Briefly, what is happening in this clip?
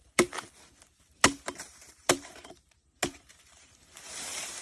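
Machete blade chopping into a bamboo shoot: about eight sharp strokes at irregular intervals.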